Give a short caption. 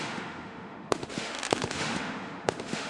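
Consumer aerial fireworks firing from ground tubes and bursting overhead in a near-constant stream of bangs, pops and crackles.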